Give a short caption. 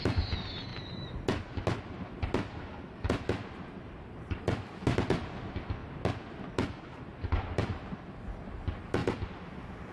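Fireworks display.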